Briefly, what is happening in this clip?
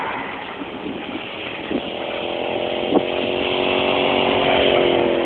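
Wind and rolling noise from riding a bicycle along an asphalt path.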